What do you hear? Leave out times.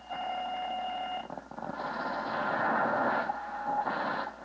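1936 RCA Victor 5T5 five-tube radio on a shortwave band.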